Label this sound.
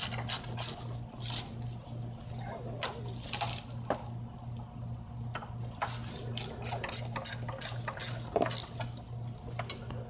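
ratchet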